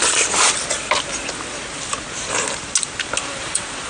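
Scattered light clicks and scrapes of spoons and a ladle against a metal cooking pot and bowls as people eat.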